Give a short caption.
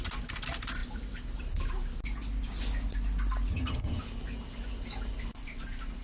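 Typing on a Perixx PeriBoard-328 mechanical keyboard with Kailh Brown tactile switches.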